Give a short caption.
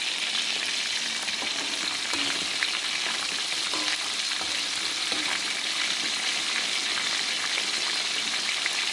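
Two whole red tilapia deep-frying in hot oil in a wok: a steady sizzle with many small crackling pops of spattering oil.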